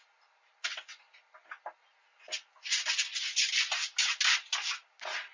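A British Shorthair kitten's fur brushing and rubbing against the camera's microphone as it presses against and climbs over it: scratchy rustles, a few about half a second in, then a dense run from about two and a half to four and a half seconds in and one more near the end.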